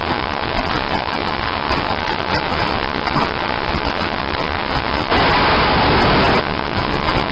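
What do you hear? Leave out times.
Loud steady roar of tyre, road and wind noise picked up inside the front wheel well of a moving car, with scattered crackling clicks.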